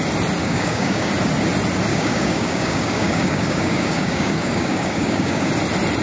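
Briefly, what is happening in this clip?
River water pouring over a low, wide waterfall ledge into churning white water: a loud, steady rush.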